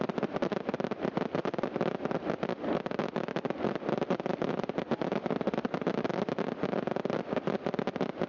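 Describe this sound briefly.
Professional fireworks display firing a dense, unbroken barrage: rapid bangs and crackling with no pause.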